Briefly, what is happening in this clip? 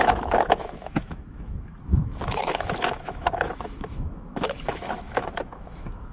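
Handfuls of tiger nuts thrown onto a lake, landing as scattered little splashes and plops in about four bursts.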